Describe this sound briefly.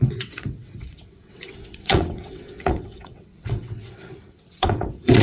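Scattered soft knocks and thuds of kitchen handling.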